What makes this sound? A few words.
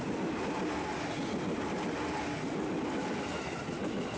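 electric train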